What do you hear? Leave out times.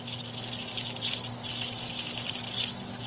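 A stirring stick scraping fast around the inside of a small cup, working dry pigment powder into GAC 100 medium to make a paste.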